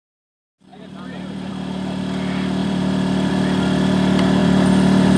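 Thunder Tiger radio-controlled model helicopter's engine and rotor running with a steady hum, starting about half a second in and growing steadily louder.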